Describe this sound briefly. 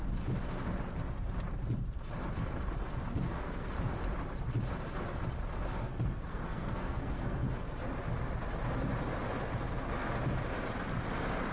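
Rain falling steadily on a car.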